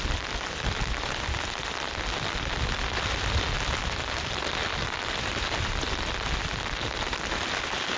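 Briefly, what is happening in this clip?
Heavy, steady rain hissing down, with a low rumble underneath that swells and fades several times.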